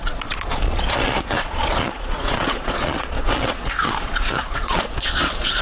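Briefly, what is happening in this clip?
Freezer frost ice being bitten and chewed close to the microphone: a dense, rapid run of crisp crunches.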